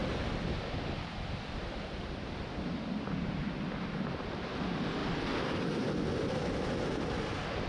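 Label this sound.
waves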